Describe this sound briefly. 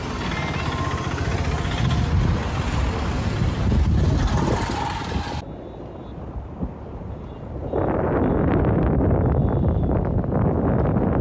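Road traffic passing close on a bridge.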